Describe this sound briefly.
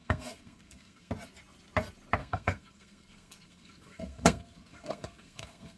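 Chef's knife chopping garlic cloves on a wooden cutting board.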